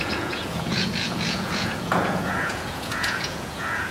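A bird cawing: three short, similar calls in the second half, over faint knocks and scuffling.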